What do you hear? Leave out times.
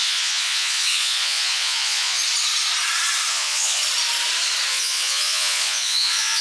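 Wheels of many inline skates rolling on tunnel asphalt in a loud, steady whirring rush, with rising and falling whines and echo from the tunnel walls.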